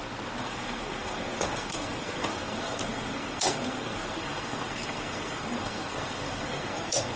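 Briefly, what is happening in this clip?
Small metallic clicks of hand transfer tools and latch needles on a bulky double-bed knitting machine as cable stitches are moved by hand.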